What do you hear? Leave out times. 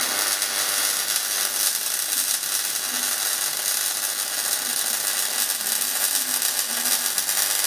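Wire-feed welder's arc crackling steadily as a weld is run on steel box-section tubing.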